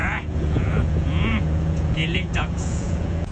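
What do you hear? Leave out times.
Steady low rumble of a bus's engine and running gear heard inside the passenger cabin, with voices talking over it.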